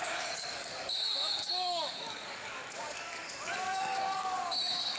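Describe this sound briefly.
Basketball game sounds in a large gym: a ball bouncing on the hardwood floor and players' and spectators' voices echoing in the hall.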